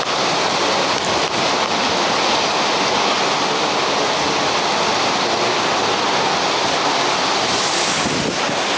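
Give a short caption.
Heavy rain and gusting wind of a tropical cyclone: a steady, even rush of noise, with wind buffeting the microphone.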